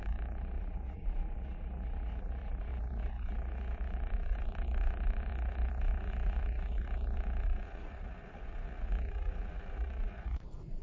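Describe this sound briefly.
Steady low engine rumble with a hum of noise, heard from inside a stopped vehicle's cab.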